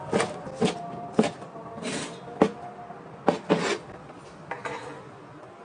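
Kitchen knife chopping spring onions on a bamboo cutting board, about two chops a second. Midway, the blade scrapes and knocks against the board as the chopped pieces are scooped up, followed by a few lighter knocks as they go into a stainless steel bowl.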